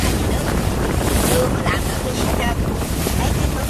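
A boat's engine running steadily, heard under heavy wind noise on the microphone.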